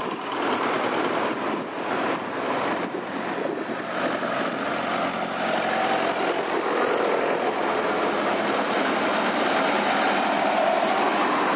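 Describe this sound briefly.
Vintage farm tractors driving past one after another, their engines running steadily.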